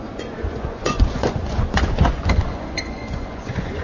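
Badminton rally: a quick run of racket strikes on a shuttlecock, about seven sharp clicks, with players' footfalls thudding on the court floor, heard faintly.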